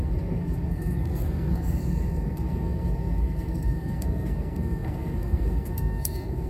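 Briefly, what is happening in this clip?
Cabin noise of an Airbus A320 taxiing slowly on idling engines: a steady low rumble with a faint, even whine above it.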